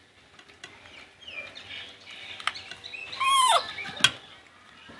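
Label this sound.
animal call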